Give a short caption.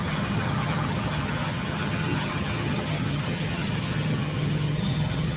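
Steady outdoor background noise.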